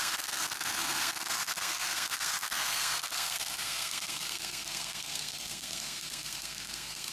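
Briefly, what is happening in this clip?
N-gauge model train, a KATO ED79 electric locomotive hauling ten passenger cars, rolling on TOMIX superelevated track: a steady hissing, crackling rattle of small wheels on the rails.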